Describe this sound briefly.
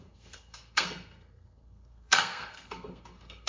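Irregular clicks, clatters and knocks of parts being handled and pulled out of an open Lexus GS 350 door.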